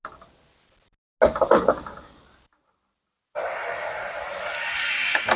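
A few sharp knocks of hard plastic parts and a screwdriver being handled, then a couple of seconds of rasping, scraping noise that slowly grows louder, as a screwdriver drives a screw into the washing machine's plastic control panel.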